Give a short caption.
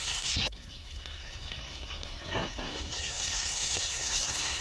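An egg frying in plenty of hot oil in an aluminium pan, the oil sizzling steadily with a few sharp crackles.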